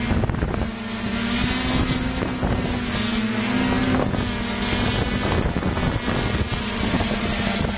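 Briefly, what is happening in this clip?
DJI F550 hexacopter's electric motors and propellers buzzing in flight, the pitch wavering up and down as the throttle changes.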